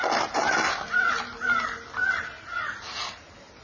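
A crow cawing four times, the calls about half a second apart, after a few sharp knocks in the first second.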